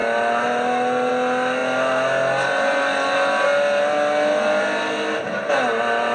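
BMW 325 E36 rally car's straight-six engine heard from inside the cabin, pulling hard with its pitch climbing steadily for about five seconds, then dropping briefly as it shifts up and climbing again near the end.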